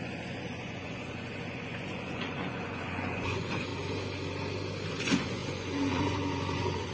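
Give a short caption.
JCB 3DX backhoe loader's diesel engine running steadily, with a few sharp knocks as it works through cut brush.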